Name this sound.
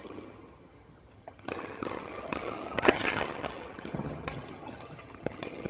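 tennis ball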